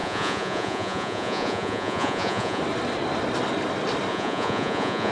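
Passenger ferry under way, heard from the stern: a loud, steady rush of engine rumble and churning wake water.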